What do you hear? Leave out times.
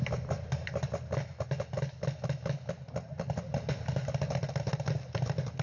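Paintball markers firing.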